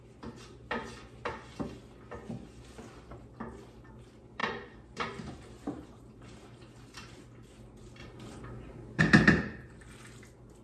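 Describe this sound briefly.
Scattered light clinks and taps of a utensil on a stainless cooking pot.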